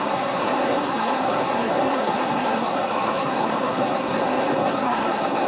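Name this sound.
propane torch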